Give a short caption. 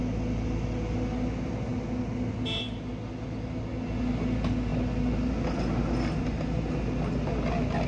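Heavy diesel engines running steadily under load: a Cat 320 excavator and a Hino Dutro dump truck, the excavator's bucket pushing the loaded truck up a hill it cannot climb on its own.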